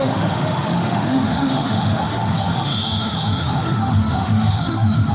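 A siren-style horn wailing in a fast, repeating yelp over the dense noise of a street crowd and motorbikes.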